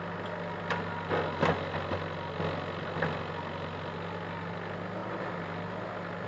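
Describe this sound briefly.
Diesel engine of a CASE backhoe loader running steadily under digging load, with scattered knocks and scrapes as the bucket works through earth and stones, and a few brief whines from the hydraulics.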